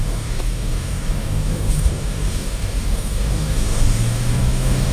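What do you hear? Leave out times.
Car driving along a road, heard from inside the cabin: a steady engine hum and tyre rumble with road hiss.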